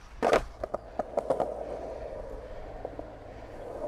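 Skateboard on concrete: a loud clack of the board hitting the ground about half a second in, then a few lighter clacks, over the steady sound of the wheels rolling.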